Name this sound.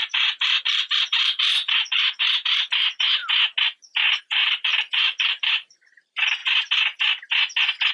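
bulbul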